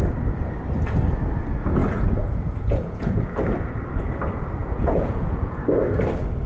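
Wind buffeting the microphone over water lapping against an aluminum jon boat's hull, with a few small knocks, the sharpest about five and a half seconds in.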